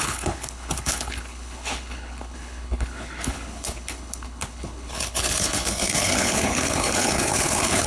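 Plastic packing film and tape on a cardboard box being scraped and slit with a ballpoint pen tip. For the first half there are scattered light taps and scratches. After that comes steady crinkling and tearing that grows louder.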